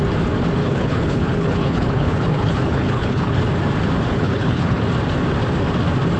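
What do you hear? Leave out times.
Cat 140M3 motor grader's toothed blade scraping and breaking ice on a road surface as the machine drives, a steady, loud grinding rumble mixed with the grader running.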